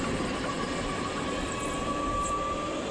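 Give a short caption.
Go-kart engine running hard through a race.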